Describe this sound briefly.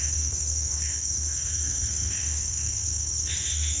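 Steady high-pitched chorus of rainforest insects, unbroken, with a few faint rustles of leaves and movement close by.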